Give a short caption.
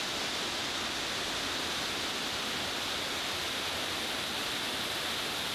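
Waterfall pouring, a loud, steady, even rush of falling water that cuts in and out suddenly.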